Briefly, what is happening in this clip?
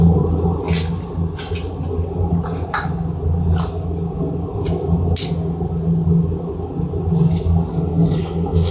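Glitter slime being poked, pressed and stretched by hand: irregular wet clicks and pops, a few sharper ones standing out, over a steady low hum.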